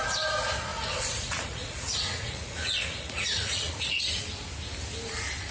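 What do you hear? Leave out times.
Garden birds chirping.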